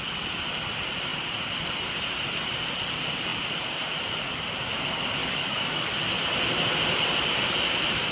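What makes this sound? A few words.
rain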